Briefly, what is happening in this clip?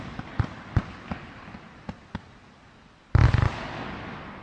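100-shot, 30 mm firework battery firing its last shots.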